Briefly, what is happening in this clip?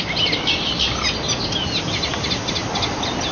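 Small birds singing.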